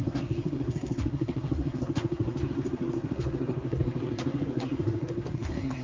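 Motorcycle engine running steadily with a fast, even firing pulse, with scattered sharp clicks over it.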